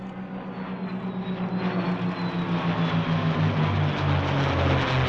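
Formation of two P-51 Mustangs and an F-16 passing overhead. The throbbing drone of the Mustangs' piston engines drops in pitch as they go by, under a jet rush that grows steadily louder toward the end.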